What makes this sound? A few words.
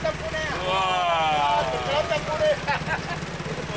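wok burner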